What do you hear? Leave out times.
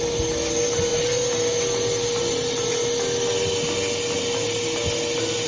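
Vacuum cleaner motor running steadily at full speed, with a steady mid-pitched whine and a high whistle over the rush of air.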